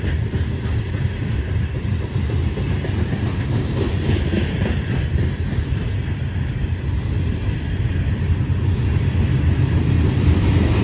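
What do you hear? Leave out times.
Loaded coal hopper cars of a freight train rolling past on steel rails.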